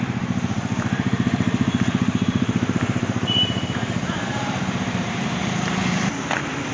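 A motorcycle engine puttering past at low speed. Its rapid, even firing beat grows louder to a peak one and a half to two and a half seconds in, then fades away.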